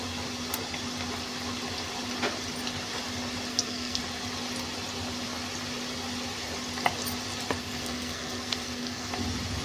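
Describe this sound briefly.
Onion pakoras deep-frying in a kadhai of hot oil: a steady sizzling hiss with scattered crackling pops as fresh batter goes in.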